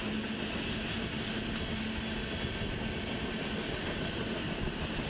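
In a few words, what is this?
freight train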